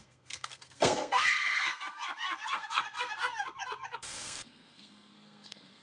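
A woman laughing hard: a rapid run of high-pitched laughs for about three seconds, ended by a brief burst of noise.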